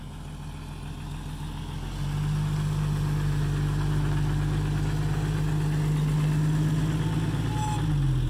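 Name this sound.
car engine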